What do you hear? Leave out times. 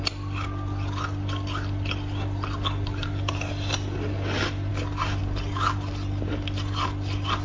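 Freezer frost being crunched and scraped: quick, irregular crisp crunches throughout, over a steady low hum.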